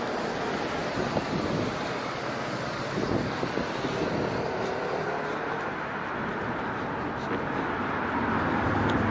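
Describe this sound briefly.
Road traffic.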